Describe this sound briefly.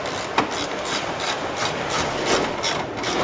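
Hand ratchet tightening a battery hold-down bracket bolt: scraping and scattered clicks of the tool on the bolt.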